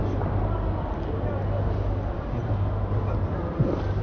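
Indoor train-station ambience: a steady low hum under a faint, even wash of background noise.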